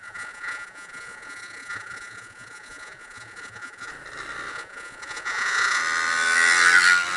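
ATV engine running, heard from the rider's seat. About five and a half seconds in it revs up and gets louder, its pitch rising.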